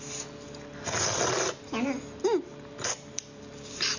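Wet handling and eating noises from a red shrimp being pulled apart with gloved hands: a noisy wet burst about a second in, two short hummed "mm" sounds, and a couple of sharp clicks near the end.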